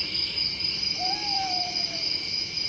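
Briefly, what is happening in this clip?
Steady high-pitched chirring of crickets, a night-insect chorus that runs without a break.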